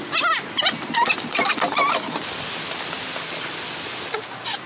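Animal calls: a rapid run of short, squeaky calls for about two seconds, then they stop.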